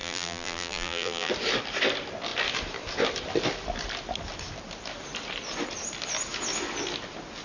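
Black bear close by, making a quick, irregular run of rough, scratchy noises over the first four seconds. Small birds chirp faintly near the end.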